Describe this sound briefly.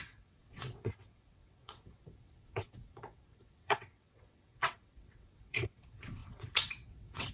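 Stiff, overactivated slime being squeezed and kneaded by hand, giving irregular sticky clicks and pops, with a couple of much louder pops among them.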